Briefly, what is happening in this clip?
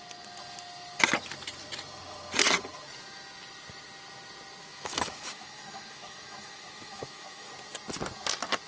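Bench handling sounds of cutting black card and fitting it into a 3D-printed plastic camera box: a few separate sharp clicks and knocks.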